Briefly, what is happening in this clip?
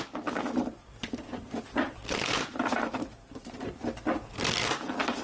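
A tarot deck being shuffled by hand.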